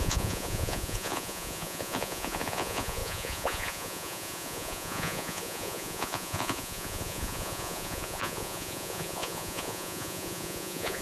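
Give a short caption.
Small sailing yacht under way on a river.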